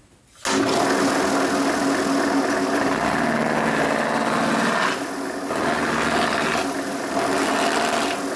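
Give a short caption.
Drill press spinning a homemade flap wheel made of old sandpaper strips, with a wooden board pressed against it to brush and texture the surface so the grain stands out; the motor hum runs under a scratchy sanding noise that swells and dips as the board is worked.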